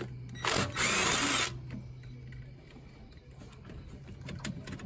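Two short bursts of loud rushing noise about a second in, the first brief and the second lasting under a second, over a low steady hum.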